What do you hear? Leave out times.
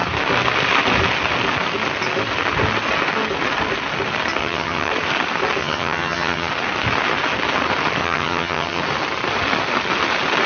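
Heavy rain falling steadily, an even, unbroken hiss.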